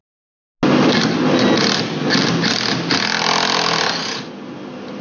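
Ridgid 18V cordless impact driver hammering in several short bursts as it backs fasteners out of an ATV's plastic footwell panel, starting about half a second in, then a quieter hum after the last burst.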